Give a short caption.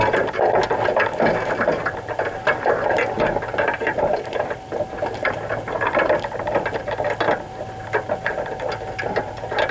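Dense, irregular clicking and crackling underwater, muffled by a camera's waterproof housing, from Dungeness crabs clambering over the wire mesh of a crab pot and picking at the bait box. A faint steady hum runs underneath.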